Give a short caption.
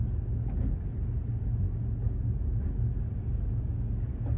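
A boat engine running steadily, a constant low drone.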